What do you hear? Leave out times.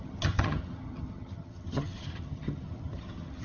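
Scattered small clicks and taps of a plastic opening pick working around the edge of an iPod touch 4G's screen, prying it from its adhesive as the player is turned in the hands.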